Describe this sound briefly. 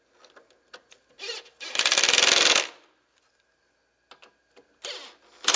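Cordless impact driver snugging down the screws that hold the radiator cooling fan assembly.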